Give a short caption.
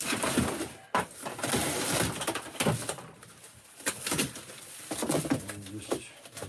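Cardboard boxes being handled and opened on a shelf: irregular rustling, scraping and light knocks.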